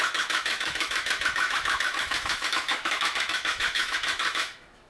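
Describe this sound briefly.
A fork beating egg and milk in a plastic bowl.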